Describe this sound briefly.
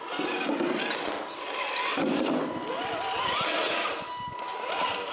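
Tamiya Ford F350 RC crawler truck's electric motor and gearbox whining as it climbs over brick rubble and a corrugated metal sheet, with tyres scraping and loose debris clattering and clinking.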